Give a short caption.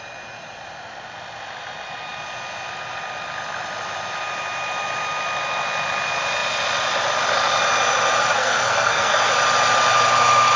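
Turbine-powered RC scale model of a Eurocopter EC135 helicopter flying, its turbine whining over the rotor noise.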